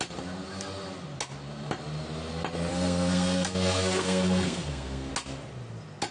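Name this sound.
meat cleaver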